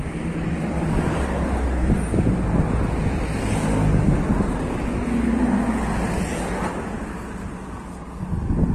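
Wind buffeting the phone's microphone in gusts, over the sound of car traffic on the road.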